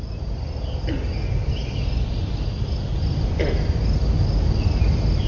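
Nature ambience fading in: a steady high insect trill over a low rumble, with a few scattered bird chirps and two short falling calls.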